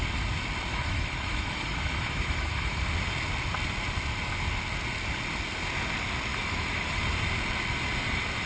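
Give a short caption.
Yamaha WR250X's single-cylinder four-stroke engine running steadily as the motorcycle rides along, with wind rushing over the microphone.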